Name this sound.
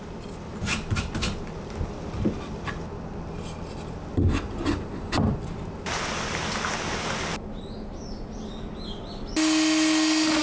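circular saw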